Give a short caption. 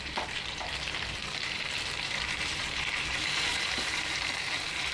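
Marinated chicken pieces shallow-frying in hot oil in a nonstick frying pan, sizzling steadily, with a few light clicks as a spoon turns the pieces over.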